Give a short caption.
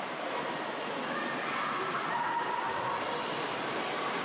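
Water rushing steadily down open water-slide troughs.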